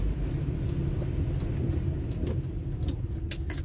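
Car driving on a wet road, heard from inside the cabin: steady engine and tyre rumble with a hiss. About three seconds in, a quick run of sharp ticks starts.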